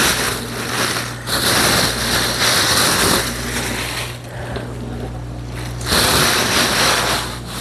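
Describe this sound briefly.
Handling sounds as a head of broccoli is fetched and laid on a cutting board.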